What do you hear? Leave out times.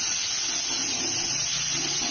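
Chopped onions sizzling in hot oil in a metal wok on a high gas flame, stirred with a spatula, with a steady hiss. Sugar and salt have been added so the onions brown as the sugar caramelizes.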